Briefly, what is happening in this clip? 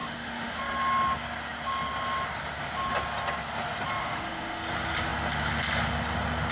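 Cat excavator's motion alarm beeping over and over while its diesel engine runs.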